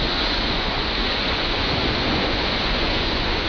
橋仔村, Beigan Township - sound of the waves
Sound of the waves, Small fishing village
福建省, Mainland - Taiwan Border, October 2014